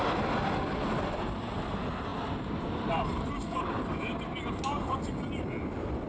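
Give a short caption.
Jet noise from a formation of T-50 jets, each driven by a single turbofan, flying an aerobatic display.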